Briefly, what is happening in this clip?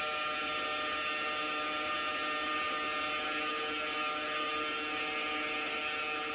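Ingenuity Mars helicopter's coaxial rotors spinning in a vacuum chamber at Mars-like pressure: a steady whirring hum with several pitched tones over a hiss.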